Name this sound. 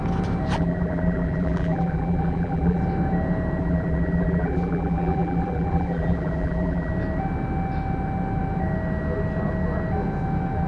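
level crossing alarm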